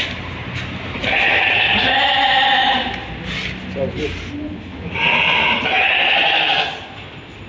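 Sheep bleating: two long, loud bleats, the first about a second in and the second near the end.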